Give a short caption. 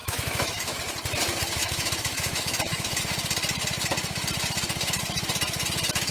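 Wood chipper converted into a bean thresher, its small gasoline engine running steadily with the threshing drum slowed to about 500 RPM while dry bean plants are fed in and smashed.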